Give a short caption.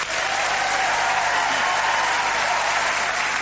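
Audience applause.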